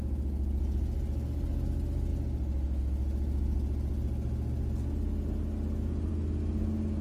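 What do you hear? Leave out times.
Jeep Wrangler YJ engine running as the Jeep drives slowly along a trail, heard from inside the cab.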